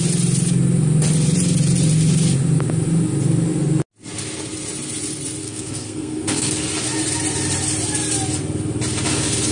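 Stick (arc) welding on steel window grill bars: the electrode arc crackling and hissing in spells of a few seconds, with short breaks between them, over a steady low hum. The sound cuts out completely for a moment a little under halfway through.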